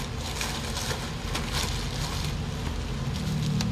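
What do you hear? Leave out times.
Plastic packaging being handled and unwrapped: a plastic bag and a bubble-wrap wrapper crinkling and crackling in short irregular bursts.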